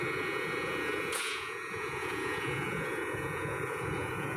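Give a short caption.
Newly replaced walk-in freezer refrigeration compressor running steadily, drawing about 6.7 A, under its 13.2 A rated maximum.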